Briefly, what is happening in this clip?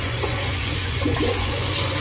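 Bathroom sink tap running steadily into the basin while a child splashes water on his face with his hands.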